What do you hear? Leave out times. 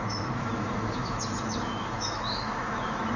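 Small birds chirping and calling on and off throughout, in many short high chirps, over a steady low hum.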